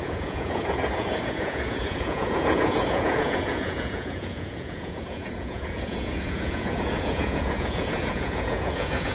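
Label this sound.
freight train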